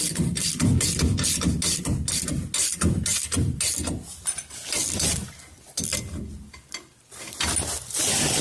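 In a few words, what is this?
ratchet wrench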